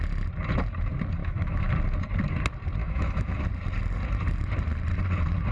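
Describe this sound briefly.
Competition robot driving, heard from a camera mounted on it: a loud, steady low rumble of motors and drivetrain with frequent knocks and rattles.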